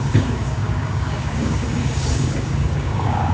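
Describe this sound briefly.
Street traffic: motor scooters and cars driving past on a city road, a continuous low rumble with passing swells.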